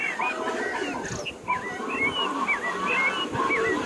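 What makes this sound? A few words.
chicks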